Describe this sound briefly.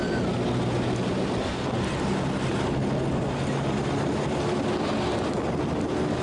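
Armoured vehicle driving at steady speed: a loud, unbroken mix of engine running and running-gear rumble.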